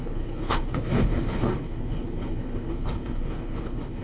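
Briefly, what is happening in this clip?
A small blade slicing the seal on a boxed trading-card box, heard as scattered light clicks and scrapes over a steady hum.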